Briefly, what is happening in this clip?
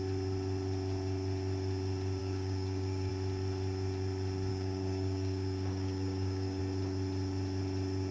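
Steady mechanical hum of an electric motor-driven pump or machine running at constant speed, with a slight regular pulsing in level.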